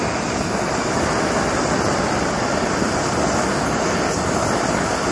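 MSR Pocket Rocket 2 canister stove burning, a steady rushing hiss from the gas flame as it heats a kettle of water.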